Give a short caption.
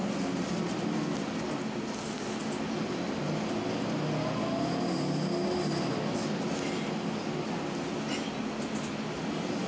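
Mercedes-Benz Citaro G C2 NGT articulated natural-gas bus heard on board. Its six-cylinder gas engine rises and falls in pitch several times as the bus accelerates and eases off.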